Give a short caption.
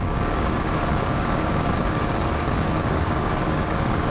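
Bajaj Pulsar NS400Z's single-cylinder engine held at steady high revs at about 145–150 km/h, under heavy wind rush on the microphone.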